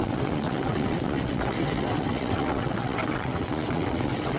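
Bajaj Avenger motorcycle's single-cylinder engine running steadily while riding along a rough road, with wind buffeting the microphone.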